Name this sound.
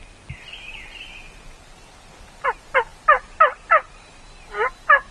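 turkey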